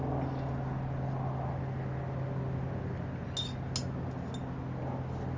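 A few light clinks of a metal tool against the glass jar of hot hide glue, about three and a half to four seconds in, over a steady low hum.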